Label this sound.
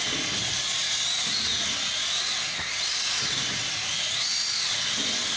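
RC car motor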